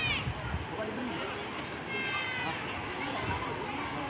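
Two high-pitched calls from swimmers, one right at the start with a rise and fall in pitch and a flatter one about two seconds in, over a steady background murmur of distant voices.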